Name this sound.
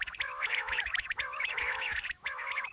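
quail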